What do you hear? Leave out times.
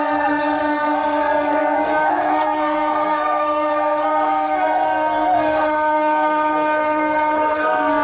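Several plastic vuvuzela-style horns blown in long steady notes at different pitches, over a shouting crowd.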